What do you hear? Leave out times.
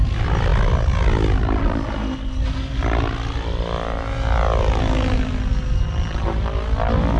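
XLPower Specter 700 V2 electric RC helicopter in aerobatic flight. Its rotor drone and tail-rotor whine rise and fall in pitch again and again as it manoeuvres and passes.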